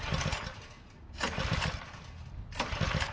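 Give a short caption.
Small single-cylinder gasoline engine on a pressure washer being pull-started over and over, about a dozen quick yanks of the recoil cord in groups. The engine turns over on each pull but does not keep running: it has not yet fired up after sitting for years with old fuel and a freshly cleaned carburettor.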